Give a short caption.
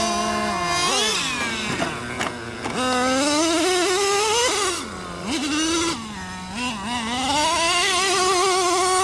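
Traxxas Revo 3.3's 3.3 cc two-stroke nitro engine revving up and down again and again under hard driving, its pitch rising and falling with each burst of throttle and dropping away briefly several times.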